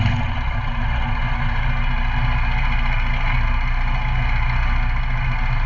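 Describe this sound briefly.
Coleman CT200U mini bike's 196cc single-cylinder engine running steadily under way.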